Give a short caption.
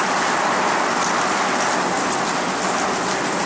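Rain shower falling steadily: an even hiss with scattered sharp drop ticks.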